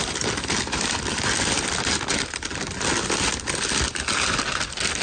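Plastic mailer bag crinkling and crackling irregularly as a pillow is pulled out of it.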